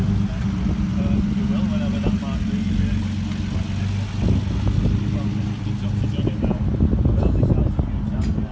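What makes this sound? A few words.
car engine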